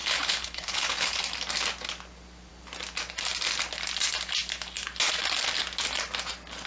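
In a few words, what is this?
plastic bag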